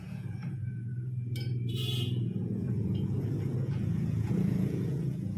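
A low motor rumble that grows louder toward the end, with a short, bright metallic rattle about one and a half seconds in.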